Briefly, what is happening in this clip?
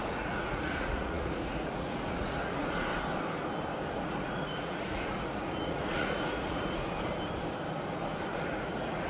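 Jet airliner engines running on the apron: a steady rush of engine noise with a thin, faint high whine over it.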